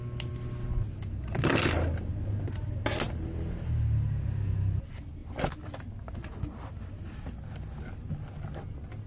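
Paperback book being handled at a desk: a few sharp rustles and knocks of its pages and cover, the loudest about one and a half seconds in, over a faint low hum.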